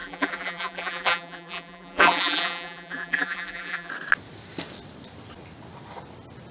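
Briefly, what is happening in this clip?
Hard plastic parts of a shower head clicking and rattling as they are pried apart by hand, in irregular clusters of sharp clicks.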